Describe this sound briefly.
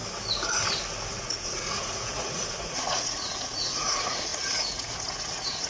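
Rui fish curry in mustard-poppy seed gravy simmering and bubbling in a metal kadai.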